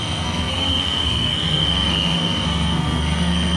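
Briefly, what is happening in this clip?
WAM mixer running empty, its electric motor and gear reducer turning the paddle agitator.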